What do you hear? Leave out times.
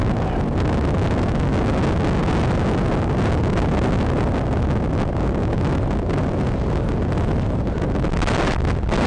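Loud, steady rush of wind buffeting the microphone of a camera mounted on a road bicycle riding at speed.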